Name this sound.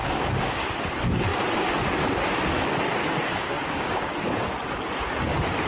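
waves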